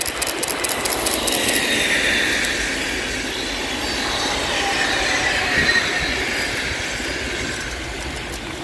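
Electric passenger train, an NS class 186 TRAXX locomotive hauling a rake of coaches, passing at speed. Its wheels click sharply on the rails as the locomotive goes by, then the coaches run past as a steady rush of wheel-on-rail noise with a faint high whine that slowly falls in pitch, easing off near the end.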